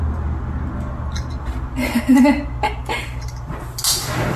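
Soft clicks and handling noise of a pocket watch being turned over in the hands, with a louder rustle about four seconds in.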